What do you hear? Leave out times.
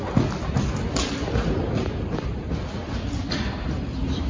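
Horse's hooves trotting on the soft sand footing of an indoor arena.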